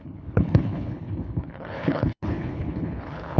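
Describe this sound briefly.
Aerial fireworks bursting overhead: a string of sharp bangs, some in quick pairs, with crackling between them.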